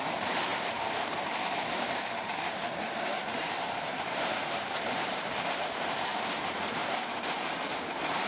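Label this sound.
motorcycle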